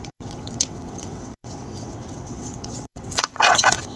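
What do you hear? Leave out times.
Scattered small clicks and taps of things being handled, with a brief burst of rustling and clatter.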